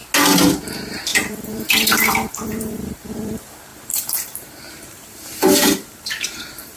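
Thick palm oil sauce poured from a bowl into a pot of pounded cassava leaves, splashing and splatting wetly in several separate pours, the loudest about half a second in and another near six seconds.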